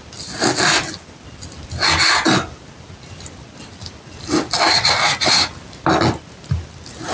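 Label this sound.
knife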